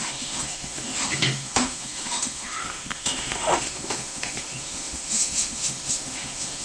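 A thick prawn and colocasia-leaf curry sizzling and bubbling in a metal kadai, with a metal spatula scraping and clinking against the pan as the prawns are stirred in.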